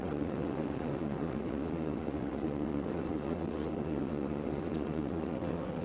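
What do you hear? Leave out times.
Airbus A319 cabin during the climb after takeoff: the steady drone of the jet engines and rushing air, with a steady hum tone running through it.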